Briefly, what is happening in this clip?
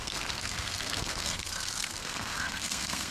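Water spraying from a garden hose onto dry, sandy soil and plants: a steady hiss with crackling splashes and patters.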